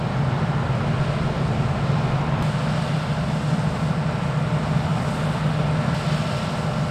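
John Deere T6 700 combine harvester running steadily while cutting barley: a constant low engine drone under an even whir of the header and threshing machinery.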